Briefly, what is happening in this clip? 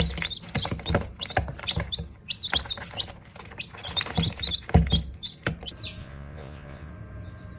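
Newly hatched chicks peeping rapidly and constantly, with rustling and knocking as they move about.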